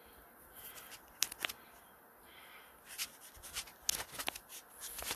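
Footsteps crunching on packed snow as someone walks, a scatter of short crackling crunches that get louder and more frequent near the end.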